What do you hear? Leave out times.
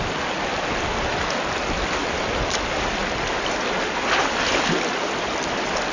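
Shallow, stony mountain stream running, a steady rush of water over stones, with a few faint brief ticks on top.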